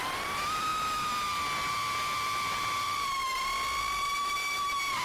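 FPV quadcopter's brushless motors whining in flight: one high pitch with overtones that rises about half a second in, holds, then dips and briefly jumps up and back near the end as the throttle changes.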